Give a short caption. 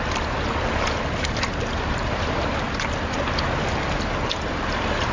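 Choppy sea water sloshing and splashing at the surface, with many small sharp splashes and ticks scattered through it.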